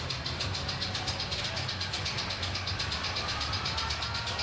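Fairground ride machinery running: a steady low engine hum with a fast, even clattering tick, several a second, and a faint whine that rises from about halfway.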